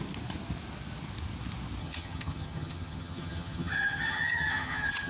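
A rooster crowing once: a single drawn-out crow of about two seconds, starting about three and a half seconds in. A few sharp snaps and clicks come before and during it, the loudest a little over one and a half seconds in.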